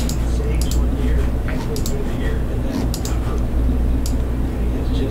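Computer mouse clicking: a run of light, irregularly spaced clicks over a faint steady low hum.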